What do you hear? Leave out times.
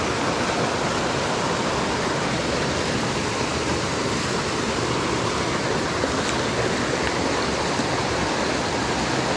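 Small mountain creek running, a steady rush of water.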